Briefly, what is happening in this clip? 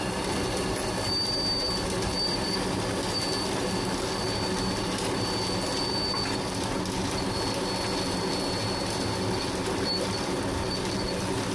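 Lesu PC360 RC hydraulic excavator working: its pump and motors give a steady hum with a thin high whine above it as it digs and swings.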